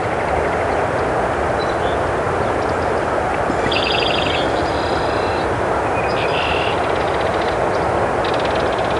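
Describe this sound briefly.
Birds calling in short, repeated high bursts over a steady rushing background noise that slowly grows louder.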